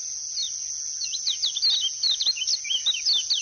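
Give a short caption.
Kecial kuning (Lombok yellow white-eye, a Zosterops) twittering.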